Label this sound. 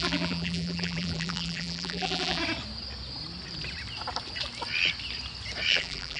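duck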